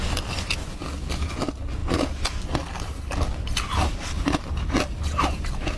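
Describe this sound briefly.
Close-up crunching of shaved ice dusted with milk powder, bitten and chewed in irregular crackling crunches, mixed with a metal spoon scraping the plastic bowl, over a steady low rumble.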